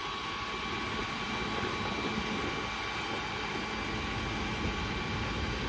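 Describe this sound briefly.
A heavy engine running steadily, with a faint steady high whine over it for much of the time.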